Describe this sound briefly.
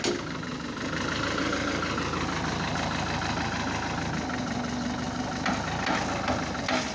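Engine of an earth-moving machine running steadily at idle.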